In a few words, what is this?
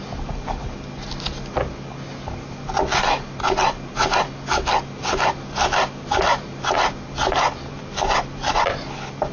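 knife chopping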